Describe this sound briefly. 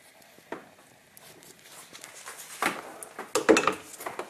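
Handling noise of a pleated paper air filter being worked into a plastic airbox against its retaining tabs.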